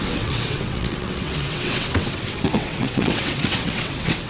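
Steady background hum, with a cluster of sharp crinkles and knocks about two to three and a half seconds in as a plastic bag of seafood is handled.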